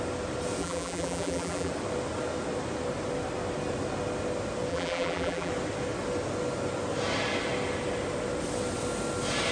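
Steady rushing air-and-machinery noise of a running powder coating line, with a constant hum. Louder hissing swells come a few times from about halfway in.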